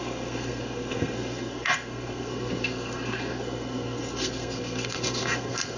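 Sabatier slicing knife cutting through ripe tomatoes and knocking on a white cutting board: a sharp knock about one and a half seconds in, then a run of short scrapes and taps near the end.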